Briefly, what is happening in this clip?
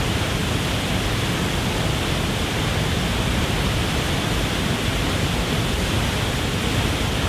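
Waterfall pouring over a rock ledge into the pool below: a steady, unbroken rush of falling water with no change in level.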